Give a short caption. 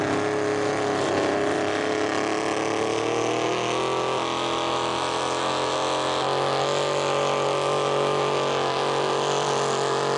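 Big lifted mud truck engines revving hard as they plough through a mud pit.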